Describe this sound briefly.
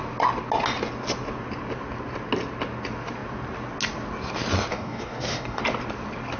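Close-up eating sounds.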